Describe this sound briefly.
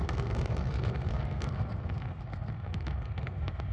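Aerial fireworks display.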